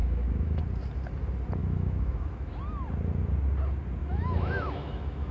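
Newborn kittens mewing in short, thin squeaks that rise and fall in pitch, about four times, over the mother cat's steady low purring.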